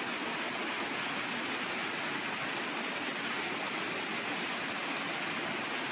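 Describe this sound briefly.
A rocky stream rushing and splashing over and between boulders in small cascades: a steady, unbroken rush of white water.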